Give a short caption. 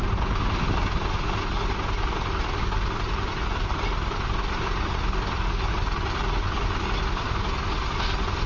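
Diesel engines of a BR green first-generation diesel multiple unit idling, a steady low hum.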